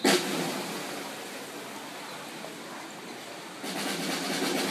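Swimmers splashing just after a backstroke start in an indoor pool. A sudden splash comes about a quarter second in, then a steady wash of splashing that grows louder and turns rhythmic near the end.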